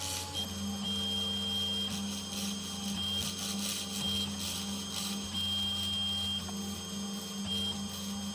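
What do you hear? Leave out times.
Small desktop CNC router milling the copper around a circuit board's traces with a conical engraving bit.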